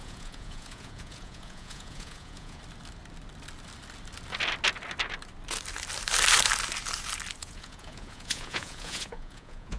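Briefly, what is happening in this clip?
Manual typewriter keys striking in irregular runs of sharp clicks, with pauses between runs.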